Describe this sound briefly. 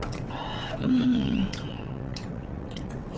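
Eating bingsu (Korean shaved ice).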